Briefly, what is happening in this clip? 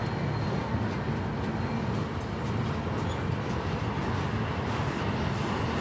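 Canadian National diesel-electric freight locomotives pass close by with a steady low engine drone.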